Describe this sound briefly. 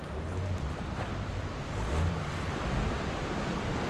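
Rough sea, waves surging and breaking, with wind buffeting the microphone.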